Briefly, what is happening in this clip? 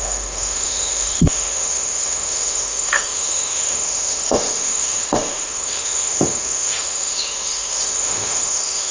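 Steady high-pitched cricket-like chirring.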